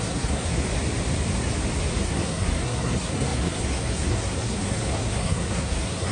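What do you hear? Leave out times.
Steady rushing of a large waterfall heard close to the plunge, a dense, even noise of falling water.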